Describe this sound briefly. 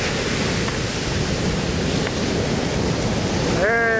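Ocean surf washing in and out steadily, with wind on the microphone.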